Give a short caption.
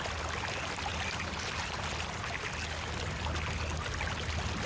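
Recorded soundscape of flowing, trickling water played over the stage sound system, steady throughout, with a low hum under it.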